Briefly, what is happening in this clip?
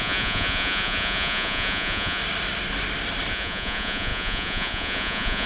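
Snowmobile riding at a steady speed, its engine and track running evenly under a steady rushing noise.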